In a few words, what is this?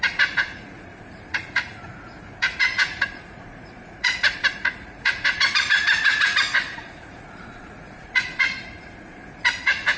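hornbill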